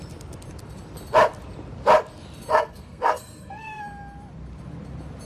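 A cat meowing: four short, loud mews about two-thirds of a second apart, then a quieter, longer cry held at a steady pitch.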